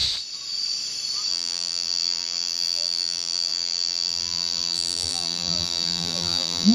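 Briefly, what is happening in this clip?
Rainforest ambience.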